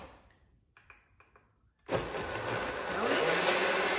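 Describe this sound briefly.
Countertop blender: a thump as the lid is pressed onto the jug.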